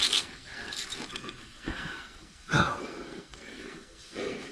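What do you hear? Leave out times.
Rope-ascending gear scraping and clicking as a caver climbs a fixed rope, in uneven bursts of rasping.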